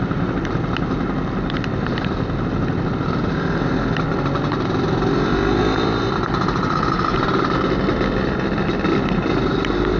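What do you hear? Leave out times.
Vintage two-stroke scooter engine running under way on a wet road, with wind and road noise.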